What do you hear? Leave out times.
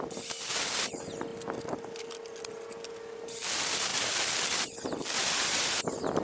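Galvanized steel tubing being handled in a steel bench vise: scattered light metallic clinks and knocks.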